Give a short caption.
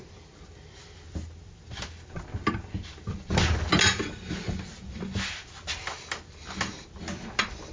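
Irregular metal clanks and knocks of a mini tire changer's steel mount/demount bar as it is levered around the wheel rim and center post, working a new tire's bead onto the rim. The clanks come at uneven intervals, several of them sharp and loud.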